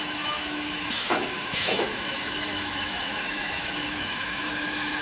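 Automatic CNC side drilling machine running with a steady hiss, letting out two short sharp bursts of air, about a second in and again half a second later.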